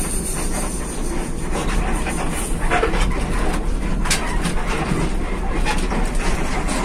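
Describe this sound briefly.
Cabin noise of an intercity executive coach on the move: a steady engine and road rumble with frequent rattles and knocks from the bodywork.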